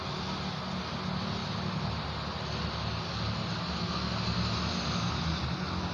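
Steady low engine drone with a hiss over it.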